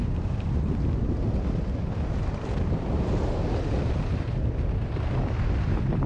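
Wind buffeting the microphone of a camera carried by a skier speeding downhill in a tuck: a loud, steady, deep rumble, with the skis hissing over groomed snow beneath it.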